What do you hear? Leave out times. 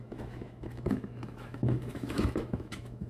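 A cardboard jersey box and its plastic wrapping being handled and opened: scattered knocks and taps with plastic crinkling.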